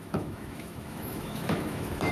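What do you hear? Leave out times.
A butcher's cleaver chopping mutton on a chopping block: repeated sharp chops in quick runs of several strokes, with short pauses between the runs.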